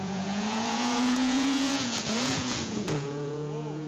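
Citroën AX F2000 rally car at full throttle, its engine note climbing as it accelerates past. About two seconds in the revs dip with crackling, a sharp crack follows near three seconds, and the engine then runs on at a lower, steady pitch as it pulls away.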